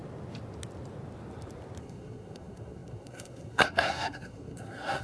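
A sharp gasping breath a little after three seconds in, then a second, softer breath near the end, over faint low background noise.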